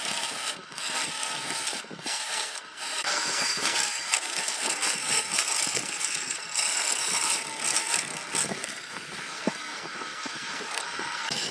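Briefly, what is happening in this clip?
Power tool working wood: a steady hissing, rasping noise, strongest in the upper range, cut off by several abrupt short breaks before it resumes.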